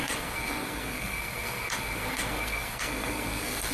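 A few faint, scattered clicks, about five, from a metal scalpel handle and hemostat being handled, over a faint steady hum.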